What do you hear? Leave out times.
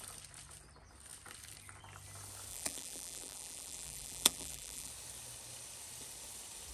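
A knife chopping on a wooden board.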